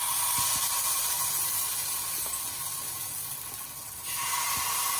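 Chocolate batter, mixed with baking soda, sizzling as spoonfuls are poured into the hot cavities of a nonstick appam pan; the hiss swells again about four seconds in as a second spoonful goes in.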